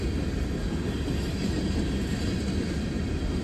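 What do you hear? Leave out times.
Loaded open-top municipal waste cars of a freight trash train rolling past at trackside: a loud, steady rumble of steel wheels on rail.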